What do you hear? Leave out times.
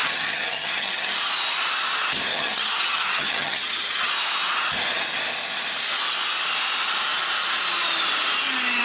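Makita CL282FD 18V brushless cordless stick vacuum switched on and running with a high motor whine.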